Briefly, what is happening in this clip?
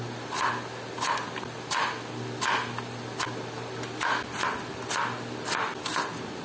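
Chef's knife chopping carrot and potato on a wooden cutting board.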